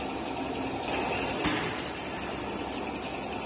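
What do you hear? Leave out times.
Steady whirring and hum of tissue-paper converting machinery (toilet-paper rewinder, log saw and roll conveyors) running.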